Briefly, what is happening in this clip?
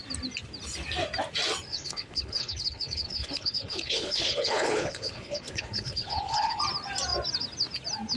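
A hen clucking.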